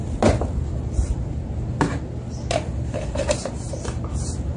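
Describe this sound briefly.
Cup and containers being handled and set down on a table: a few light clicks and rattles.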